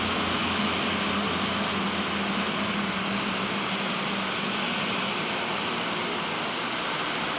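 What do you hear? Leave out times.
Twin turboprop engines of a DHC-6 Twin Otter running loudly as it taxis: a turbine whine and propeller roar.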